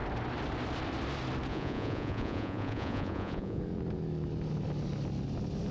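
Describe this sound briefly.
KTM 1290 Super Duke's V-twin running at speed with heavy wind rush on the microphone.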